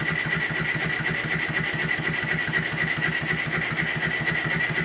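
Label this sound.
model steam engine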